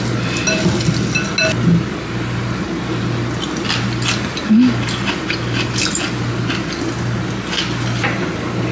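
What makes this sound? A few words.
dishes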